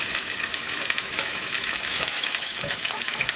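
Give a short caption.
Chicken leg quarters searing in hot oil in a deep pan: a steady frying sizzle full of fine crackles, swelling briefly as more pieces are laid in.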